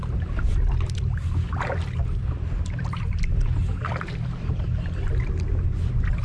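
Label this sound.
kayak paddle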